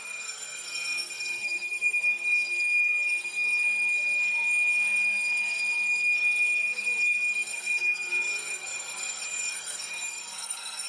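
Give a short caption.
Home fire alarm system going off: an electric alarm bell ringing continuously together with a Gentex Commander 3 horn sounding a steady, high 2400 Hz tone on its continuous setting.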